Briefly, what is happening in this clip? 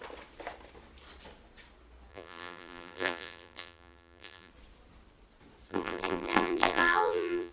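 Clicks, knocks and rustles of a cardboard box and a bicycle lock being unpacked and handled. A child's voice comes in at intervals.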